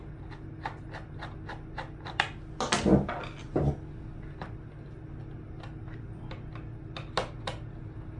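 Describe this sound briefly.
Scattered small clicks and taps of a screwdriver and screws as screws are backed out of a speaker's case, over a steady low hum.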